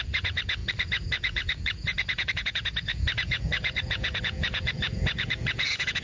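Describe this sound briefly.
White-throated kingfisher chicks calling continuously in the nest, a rapid pulsing buzz held at a steady pitch.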